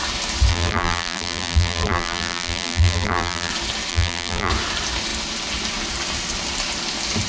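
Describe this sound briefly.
Sliced bell peppers and onion sizzling in a frying pan, with light clicks of the utensil against the pan as they are stirred.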